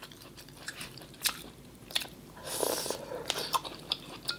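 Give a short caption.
Close-miked chewing and mouth sounds of a person eating mì Quảng noodles, with scattered small clicks from chopsticks and a wooden spoon in a glass bowl.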